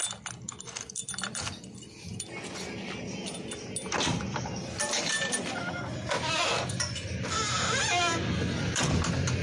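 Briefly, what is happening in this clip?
Keys jangling and metal clicking as the key is worked in the cab door lock of a JCB 3DX backhoe loader and the door is opened.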